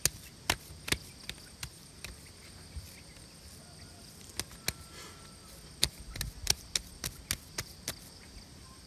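Repeated sharp blows, about two to three a second, with a short pause partway through, over a steady high-pitched drone of insects.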